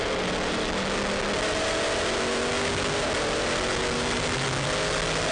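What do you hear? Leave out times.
Race-car V8 heard onboard at full throttle, very loud over a rush of wind and road noise, its note climbing slowly as the car accelerates.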